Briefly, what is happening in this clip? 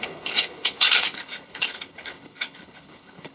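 Small metal bolts, washers and hand tools clinking and tapping as the side-case bolts of a small engine are fitted and tightened.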